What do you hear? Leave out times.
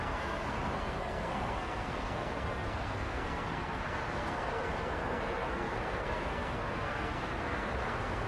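Boeing 747-8's four GEnx-2B turbofans running at taxi power: a steady, even jet rumble and hiss with no rise in thrust.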